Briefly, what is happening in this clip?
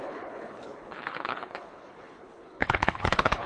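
Aerial fireworks shells bursting with sharp bangs over crackling.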